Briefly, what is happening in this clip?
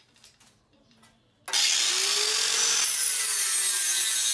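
An abrasive power tool working a short length of metal tube.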